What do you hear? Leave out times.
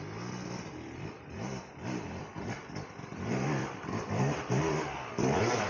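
Two-stroke Yamaha enduro dirt bike engine revved again and again, its pitch rising and falling with each burst of throttle as the bike is forced up a rocky climb.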